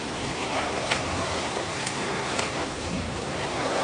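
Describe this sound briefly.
Choppy lake water lapping and splashing in small irregular slaps.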